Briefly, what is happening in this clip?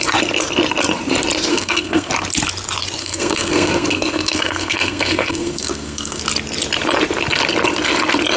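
Close-miked chewing: wet, smacking mouth sounds of eating soft breakfast hash potatoes and egg.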